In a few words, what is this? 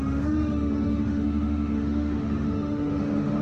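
excavator engine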